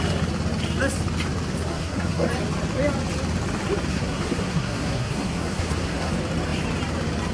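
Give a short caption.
Outdoor street ambience: a steady low hum of traffic and engines with indistinct voices of passersby.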